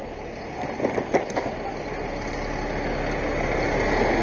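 Engine of a sightseeing bus running, growing louder as the bicycle passes close alongside it, over steady street and riding noise. A few sharp clicks come about a second in.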